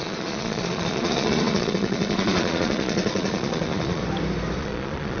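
Noodles being slurped off chopsticks, over a steady hum of road traffic that swells in the middle and then eases off.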